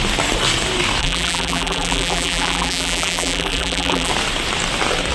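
Heavy rain falling steadily: an even hiss dotted with many small, sharp drop ticks.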